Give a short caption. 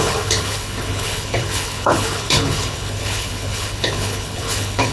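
Wooden spoon stirring vegetables and meat sautéing in an enamelled pot, knocking and scraping against the pot at irregular moments over a steady sizzle.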